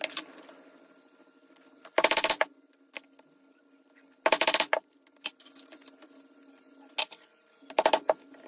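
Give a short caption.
Leather-working sounds.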